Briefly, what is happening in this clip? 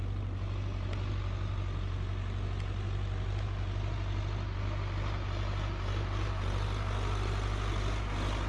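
Solis tractor's diesel engine running steadily while pulling a fully loaded trolley of soil.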